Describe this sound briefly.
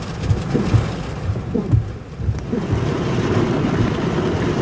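Heavy thunderstorm: a steady downpour with thunder, and dense, irregular low thumps all the way through.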